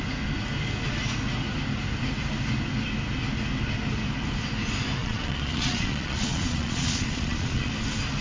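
A steady low mechanical rumble runs throughout, with a few short soft scrapes around the middle as a long knife slides through a raw salmon trout fillet on a plastic cutting board.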